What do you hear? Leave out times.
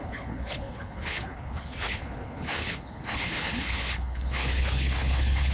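Aerosol spray-paint can hissing in a string of short bursts with brief pauses.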